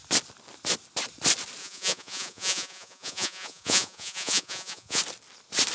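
Rhythmic rustling and scuffing in step with a person walking barefoot on wet grass, close to two strides a second: footfalls together with clothing brushing against the handheld phone at each stride.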